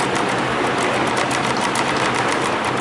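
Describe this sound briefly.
Stepper motors and carriage of a DIY Arduino-driven tabletop CNC pen plotter, running under computer control as the pen traces a drawing. The motors make a continuous fast chattering buzz of rapid steps that swells and dips slightly as the moves change.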